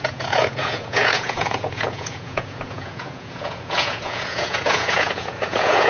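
Scissors cutting through two glued-together book pages: a series of faint, irregular snips as the margin is trimmed, the sharpest about a second in.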